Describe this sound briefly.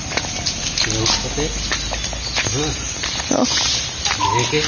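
Barefoot footsteps on wet leaf litter with a few sharp snaps, and several short voice-like calls.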